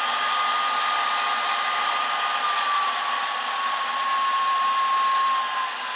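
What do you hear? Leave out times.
Circa-1915 Sturtevant upright vacuum cleaner running, its electric motor and fan giving a steady whirring hum with a whine on top.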